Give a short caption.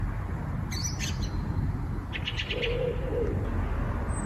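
Scattered songbird calls over a faint low outdoor rumble: a high chirp.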